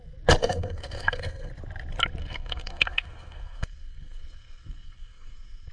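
Water sloshing and splashing, with a sharp knock about half a second in followed by scattered clicks and splashes.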